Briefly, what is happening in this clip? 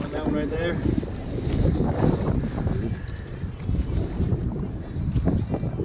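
Strong wind buffeting the camera microphone on an open boat: a loud, gusty low rumble that rises and falls.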